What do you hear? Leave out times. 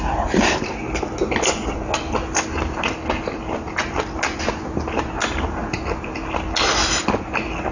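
A person chewing a mouthful of food close to the microphone.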